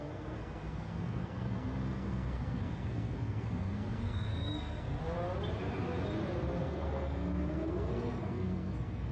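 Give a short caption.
Ferraris and other cars driving past in slow parade traffic with a steady low engine rumble.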